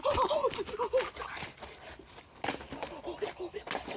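A voice making a run of short, quick pitched sounds, then two sharp knocks about a second apart.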